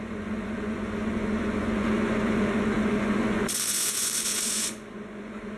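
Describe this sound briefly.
Wire-feed (MIG) welder laying a series of short tack welds on a thin sheet-steel hood patch.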